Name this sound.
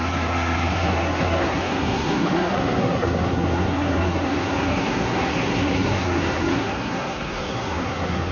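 truck engine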